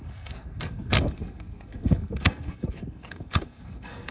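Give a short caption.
Long-handled flat hoof-trimming blade pared down through a donkey's hoof wall against a wooden block.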